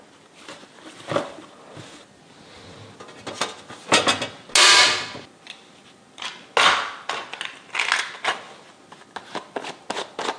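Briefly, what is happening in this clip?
Sharp clicks and knocks from handling a steam iron and linen on a padded ironing board, with light fabric rustle.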